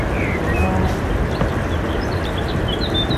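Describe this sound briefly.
Small birds chirping in recurring bursts of quick, high twitters over a steady low rushing background.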